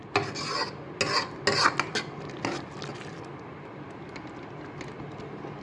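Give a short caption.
A spoon stirring thick dal makhani in a metal pan, scraping and clinking against the pan's sides and bottom.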